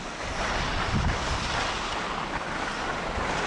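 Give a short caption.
Skis hissing and scraping over packed snow, swelling and easing in waves.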